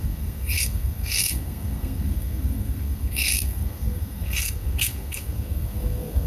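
Grooming scissors snipping a dog's fur, about six quick, faint snips spaced irregularly.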